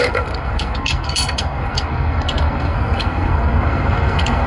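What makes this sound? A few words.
plastic adapters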